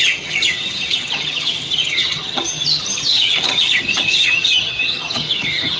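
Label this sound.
bird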